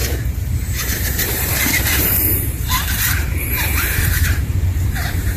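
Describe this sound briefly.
Radio-controlled scale crawler trucks creeping over a dirt trail: faint whirring of the electric motor and gears, with small clicks and scuffs of the tyres on dirt and twigs, over a low steady rumble.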